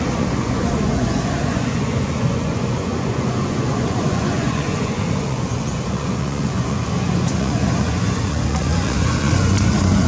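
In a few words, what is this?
background noise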